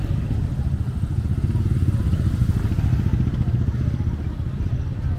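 Small motorcycle engine of a motorized tricycle running close by as it passes, a rapid low putter, loudest between about one and a half and two and a half seconds in and easing off after.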